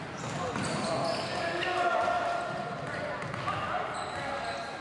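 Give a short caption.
Basketball game sounds in a large, echoing gym.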